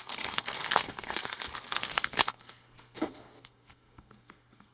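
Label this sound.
card pack wrapper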